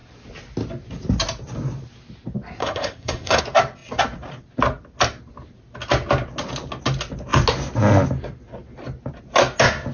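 Irregular clicks, taps and rattles of plastic and sheet metal as a video card is pressed into its slot and its bracket fitted in a small-form-factor PC chassis, with two loud sharp clicks close together near the end.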